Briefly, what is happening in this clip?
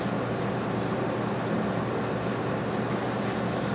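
Cloth rag rubbing over a small engine's crankshaft as it is wiped clean and turned in gloved hands, a light scuffing over a steady low hum.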